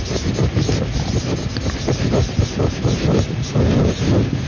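Marker pen writing on a whiteboard: a run of short, faint scratching strokes, several a second, as letters are written out.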